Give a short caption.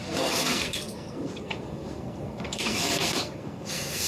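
Rustling and handling noises as small things are picked up and moved at a shelf or cupboard.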